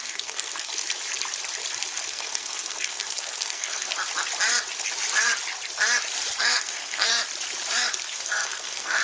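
Steady splashing of a garden pond's waterfall and fountain. From about halfway in, a duck quacks over and over, about ten evenly spaced quacks, roughly one and a half a second.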